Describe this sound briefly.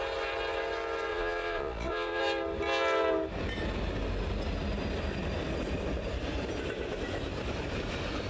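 Norfolk Southern freight diesel's air horn sounding a chord for a grade crossing.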